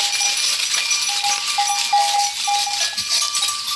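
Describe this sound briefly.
Goats browsing on leafy branches: leaves and twigs rustling and crackling as they are pulled and chewed. Over it a clear ringing tone comes and goes in short spells, with a couple of short up-and-down chirps.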